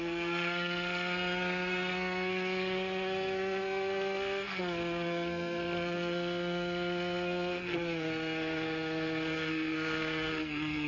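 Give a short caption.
Kawasaki KR150's single-cylinder two-stroke engine at high revs on a track lap. Its pitch climbs steadily and drops sharply at each upshift.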